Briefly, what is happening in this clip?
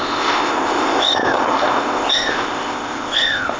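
A newborn kitten mewing over and over.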